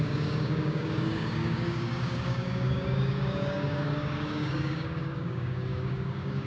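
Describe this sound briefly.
Beetle-bodied Fun Cup race car accelerating out of a corner and away, its engine note rising steadily in pitch.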